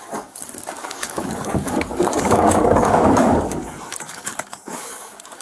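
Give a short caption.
A scuffle as a man is held down on concrete and handcuffed: clothing rustling, scraping and small knocks.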